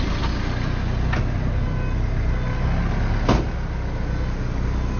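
Motor vehicle's engine running as it drives, with steady engine rumble and road noise and a single sharp knock about three and a half seconds in.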